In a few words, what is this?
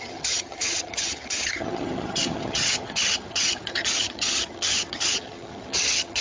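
spray can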